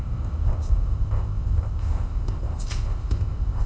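Steady low hum of a large hall, with a few faint, short scuffs of sneakers on the floor as a fencer shifts his feet into stance.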